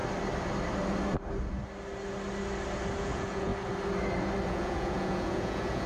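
Steady, loud engine-room machinery noise from a Wärtsilä seven-cylinder RT-flex82T two-stroke main engine running at sea, with a steady low hum and a higher hum over the din. About one and a half seconds in, the noise drops abruptly and builds back up over the next couple of seconds.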